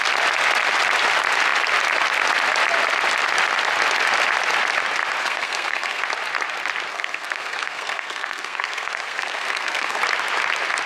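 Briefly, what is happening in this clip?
A large theatre audience applauding.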